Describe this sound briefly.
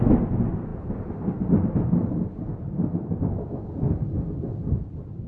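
Rolling thunder.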